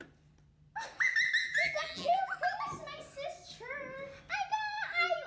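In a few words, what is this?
toy crank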